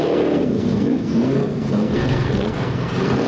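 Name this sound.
truck engine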